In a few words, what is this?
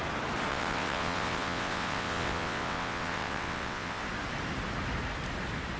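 noise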